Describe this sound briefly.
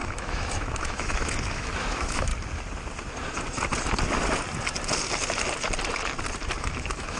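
Mountain bike ridden fast downhill on a rough trail: tyres crunching over loose ground and the bike rattling over bumps, mixed with wind noise.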